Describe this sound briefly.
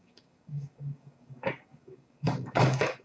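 Trading cards and packaging being handled on a counter: faint rustles and light taps.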